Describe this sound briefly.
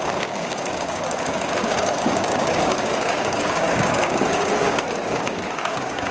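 Large-scale model steam locomotive running along the layout track, giving a fast, even mechanical beat with rail clatter.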